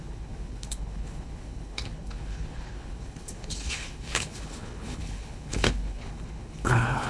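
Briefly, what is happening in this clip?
Scattered clicks and taps from handling trading cards in hard plastic top loaders and sleeves, with a few computer keyboard key presses.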